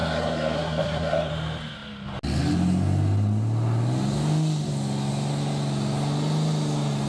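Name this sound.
car engine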